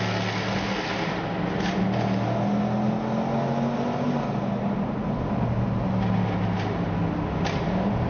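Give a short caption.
V8 sports cars' engines and exhausts running hard in a road tunnel, echoing off the walls. The engine note rises and drops in steps as they accelerate and change gear.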